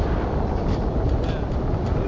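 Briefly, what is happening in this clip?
Wind buffeting an action camera's microphone in flight under a parasail: a steady, loud low rush, with scattered light clicks.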